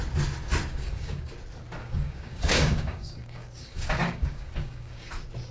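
Knocks and bumps of things being handled around a home kitchen, with one sharp bang about two and a half seconds in, over a steady low hum.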